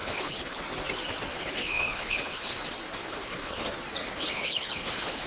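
Steady rain with birds chirping over it: short whistled calls, and a quick run of sharp chirps about two-thirds of the way through.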